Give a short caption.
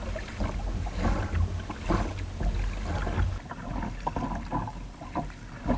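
Ocean Kayak Prowler Ultra 4.3 fishing kayak being paddled over the sea: repeated paddle strokes splashing and water slapping the hull, with a steady low wind rumble on the microphone.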